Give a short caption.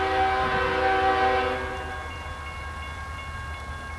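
Air horn of a CSX GE ES40DC diesel locomotive blowing for a grade crossing as the train approaches.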